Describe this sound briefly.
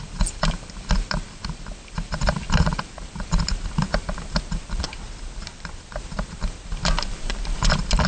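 Mountain bike descending a rough dirt trail, picked up by a camera mounted on the handlebars: dense, irregular rattling and clattering of the bike and camera mount over bumps.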